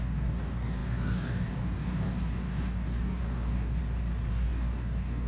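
Loud, steady low hum.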